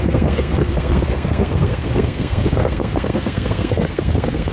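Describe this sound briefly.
Bass boat running across a lake under its outboard engine: a steady low engine drone under loud wind buffeting the microphone and water rushing past the hull.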